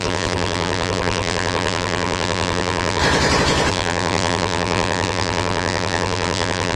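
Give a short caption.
An engine running steadily at idle, with a fast, even throb.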